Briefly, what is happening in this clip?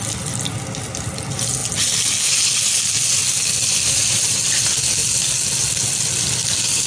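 Rack of lamb searing in a hot skillet over a gas burner, fat and juices sizzling steadily as the meat browns.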